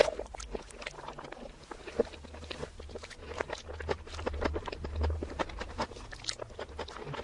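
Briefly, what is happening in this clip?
Close-miked eating sounds played in reverse: wet chewing, lip smacks and mouth clicks of soft chocolate pudding and whipped cream, in a dense, irregular run of small clicks.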